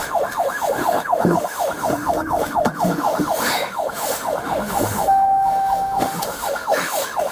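Police car siren in a rapid yelp: fast falling sweeps, about six a second, running without a break. A short steady beep sounds over it a little after four and a half seconds in.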